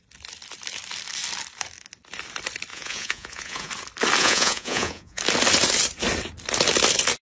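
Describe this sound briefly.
Crunchy foam-bead slime being poked, pressed and squished by hand, crackling and crinkling in bursts.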